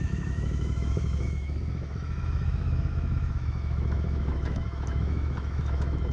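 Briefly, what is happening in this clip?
Royal Enfield Interceptor 650's parallel-twin engine running steadily while the bike rides down a rocky dirt track, with clatter and knocks from the bike going over stones.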